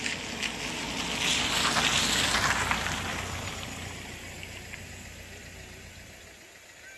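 A vehicle passing by on a road: a rumble and tyre hiss that builds to a peak about one and a half to two and a half seconds in, then fades away.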